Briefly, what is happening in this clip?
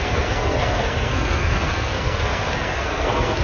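Ocean swell surging and washing against a sandstone rock ledge, with steady wind rumble on the microphone.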